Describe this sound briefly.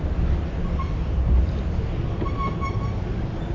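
City traffic: a steady low rumble of cars and other motor vehicles.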